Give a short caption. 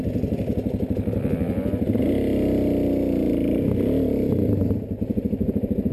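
Dirt bike engine running under load as it is ridden, its pitch rising and falling with the throttle.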